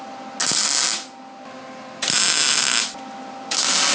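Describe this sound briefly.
Wire-feed (MIG-type) welder tack-welding steel flat bar onto steel drawer slides.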